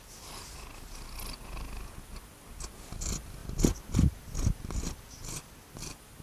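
A white Siamese cat purring close to the microphone while being stroked. About halfway through, a few louder bumps and rubbing sounds come as its face presses against the camera.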